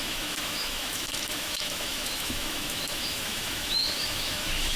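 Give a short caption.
Birds chirping in short calls over a faint steady insect hiss, with a few small clicks.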